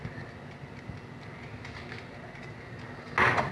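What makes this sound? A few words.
baking dish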